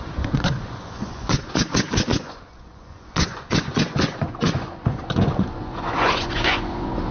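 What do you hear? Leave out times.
Roofing nailer firing nails through asphalt shingles: two quick runs of about half a dozen sharp shots each, with a few single shots around them.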